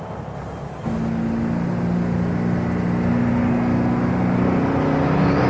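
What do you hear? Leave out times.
Super stock John Deere pulling tractor's turbocharged diesel engine running at low, shifting speed, its pitch stepping up and down.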